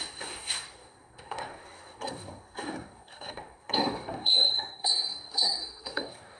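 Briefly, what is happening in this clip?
Irregular knocks, rattles and scrapes of hands and a tool working behind a wall-mounted split air conditioner's indoor unit, fitting its flared copper pipe connections against the plastic casing.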